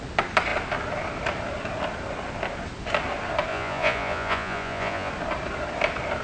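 Plastic ball rolling around the inside of a Catit Circuit track toy, a steady rattling rumble, with irregular sharp clicks and taps as a kitten's paws hit the plastic track.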